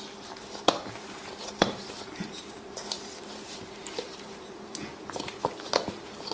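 Hand kneading mashed boiled potato and chopped onion in a stainless steel bowl: soft squishing with scattered light knocks of fingers and bowl against the steel.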